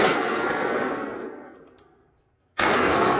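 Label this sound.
pistol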